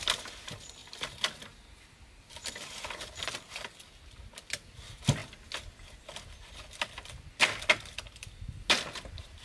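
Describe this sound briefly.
Split, flattened bamboo slats clattering and cracking as they are laid and pressed down onto a bamboo floor frame.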